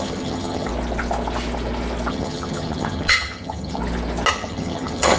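A metal serving spoon scooping and scraping cooked rice onto a plate, with three sharp clinks of the spoon against the pot and plate in the second half. A steady low hum runs underneath.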